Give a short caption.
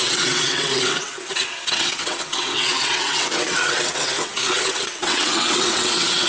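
Motorised equine dental float with a fine diamond head running against a pony's teeth, rasping down overgrowths and sharp points.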